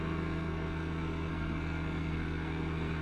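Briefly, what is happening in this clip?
Kolb Firestar II ultralight's two-stroke engine and pusher propeller running steadily in flight, heard from the cockpit.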